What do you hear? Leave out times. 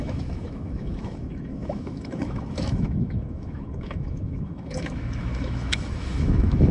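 Water lapping against the hull of a Hobie Pro Angler 14 kayak, with wind buffeting the microphone and a few light clicks of handled gear.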